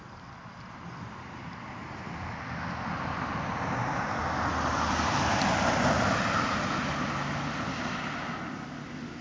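A vehicle passing by: a rushing noise that swells over several seconds, is loudest about five and a half seconds in, then fades away.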